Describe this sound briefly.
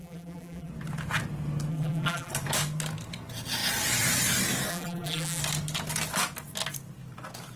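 Sliding paper trimmer cutting black cardstock.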